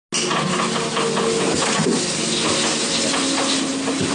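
Household room background: a steady hiss with scattered small clicks and rustles, and faint held low tones from children in the room.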